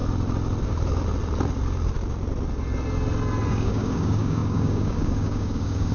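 Harley-Davidson Dyna's V-twin engine running steadily under way at cruising speed, through a Bassani Road Rage 3 exhaust.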